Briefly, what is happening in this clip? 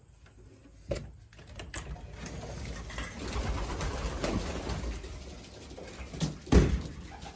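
Racing pigeons cooing, with a few sharp clicks and knocks.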